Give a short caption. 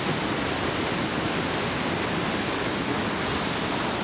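A river swollen by heavy rain crashes over rocks in a cascade and runs on as rapids, making a loud, steady rush of white water.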